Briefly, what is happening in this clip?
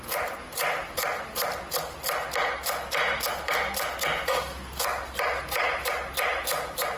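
A kitchen knife finely chopping celery on a wooden cutting board.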